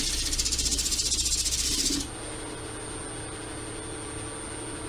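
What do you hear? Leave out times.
Wood lathe running while a turned wooden ring on its chuck is hand-sanded.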